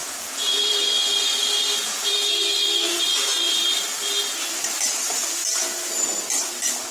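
Tomato pieces and masala paste sizzling in an aluminium kadai, with a metal spatula scraping and stirring against the pan in short strokes over the second half. In the first half a steady pitched tone sounds three times over the sizzle.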